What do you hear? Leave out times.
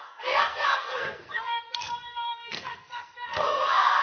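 Kapa haka group shouting a haka in unison, phrase after phrase, with sharp stamps and body slaps between the calls.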